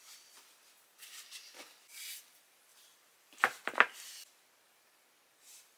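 Clothes rustling as garments are handled and laid into a hard-shell suitcase, with two sharp knocks close together about three seconds in.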